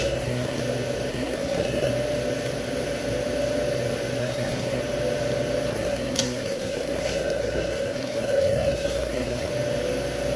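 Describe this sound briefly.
Steady machine hum with a strong, even drone, with a few faint clicks as a knife cuts along beef ribs on a plastic cutting board.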